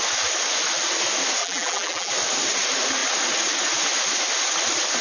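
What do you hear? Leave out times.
Thin waterfall pouring off a rock overhang and splashing into a shallow pool: a steady, unbroken hiss of falling water.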